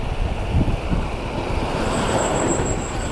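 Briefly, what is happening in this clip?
Royal Enfield Bullet 350's single-cylinder engine running as the bike rides along, its exhaust pulses fast and even, heard from the rider's seat with road and traffic noise.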